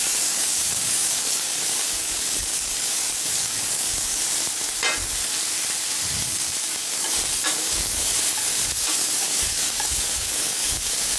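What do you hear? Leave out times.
Turbot with lemon slices and garlic frying in a pan, a steady sizzle. A few sharp clicks of metal utensils against the pan.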